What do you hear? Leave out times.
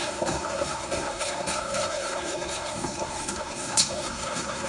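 Wire whisk stirring milk in an aluminium saucepan, mixing in sugar: a steady swishing, with the wires now and then clicking sharply against the side of the pan.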